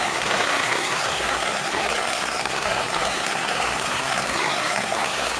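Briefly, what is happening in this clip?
Rolls-Royce Merlin 27-litre supercharged V12 aero engine running steadily on a static test stand, driving its propeller. Loud and even throughout.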